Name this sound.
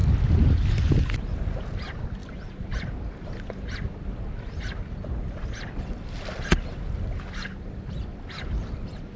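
boat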